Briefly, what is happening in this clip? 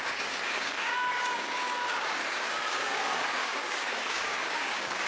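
Audience applauding steadily.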